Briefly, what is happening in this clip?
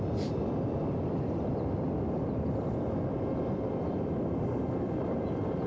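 Small electric radio-controlled airplane in flight: its motor and propeller run steadily under heavy wind rush, as heard from a camera mounted on the airframe, with a faint whine that drifts slightly in pitch.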